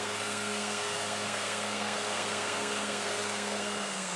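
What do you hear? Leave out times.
Cummins LT10 six-cylinder diesel engine of a 1993 Ford Versatile 846 four-wheel-drive tractor running steadily.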